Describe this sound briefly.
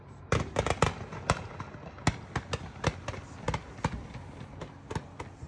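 A 500-gram consumer fireworks cake firing.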